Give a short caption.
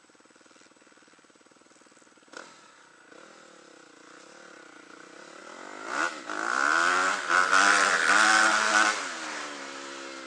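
Motocross dirt bike engine heard from a camera mounted on the bike: running low and fairly quiet for most of the time with a few brief knocks.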